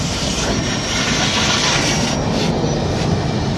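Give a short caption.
Shop vacuum running steadily with a thin high-pitched motor whine while its hose works over car floor carpet.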